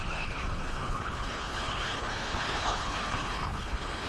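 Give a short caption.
Electric 1/8-scale RC truggies racing around a dirt track: a wavering whine of their brushless motors that rises and falls over a steady haze of noise.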